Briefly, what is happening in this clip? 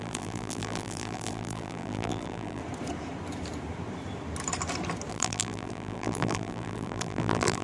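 Bangles clinking against one another and the iron grille bar as they are pushed along it.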